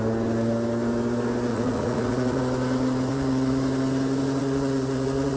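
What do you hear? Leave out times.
Honda Gyro X (TD01) 50 cc two-stroke scooter engine under way: it pulls away.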